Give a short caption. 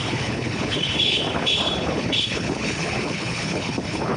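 Busy road traffic heard from a moving two-wheeler: a steady engine and road rumble with wind on the microphone, and several short horn toots from the vehicles around.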